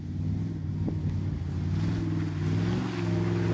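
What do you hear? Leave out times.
1996 Dodge Ram pickup's engine revving hard as the truck spins its wheels through wet turf, throwing mud.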